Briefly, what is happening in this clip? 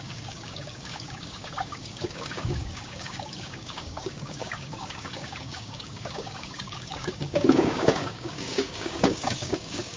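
Tap water running and splashing into a pot of water in a kitchen sink as raw chicken wings are rinsed one by one by hand.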